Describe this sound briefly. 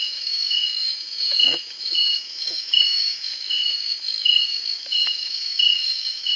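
Night insects chirping.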